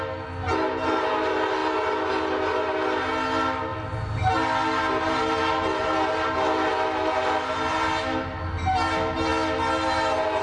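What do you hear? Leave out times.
A diesel locomotive's multi-chime air horn blows a string of long blasts with short breaks between them.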